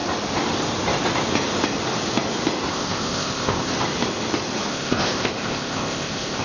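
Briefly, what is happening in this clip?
Hanshin electric train running at the platform.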